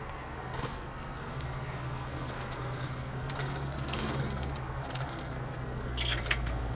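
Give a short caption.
A canary bathing in a water dish, fluttering its wings and splashing in short bursts.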